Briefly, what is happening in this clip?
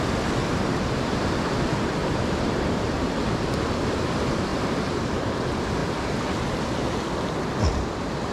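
Surf washing in over a rocky shore.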